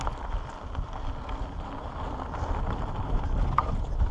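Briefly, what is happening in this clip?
Mountain bike rolling over a rocky dirt singletrack: tyres crunching over dirt and stones and the bike rattling with scattered clicks, under steady wind noise on the microphone.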